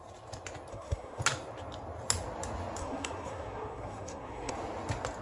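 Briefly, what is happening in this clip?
Scattered plastic clicks and knocks as the Keyang DDH-1801L 18V cordless hammer drill's split housing and internal parts are handled and pried apart by gloved hands.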